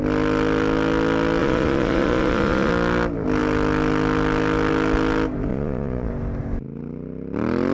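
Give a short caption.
Honda Africa Twin 1100's parallel-twin engine under hard acceleration. It revs up again and again, with a brief dip in pitch at each upshift.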